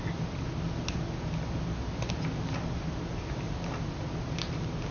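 Small scissors snipping the end of a satin cord: a few faint, separate clicks over a steady low hum.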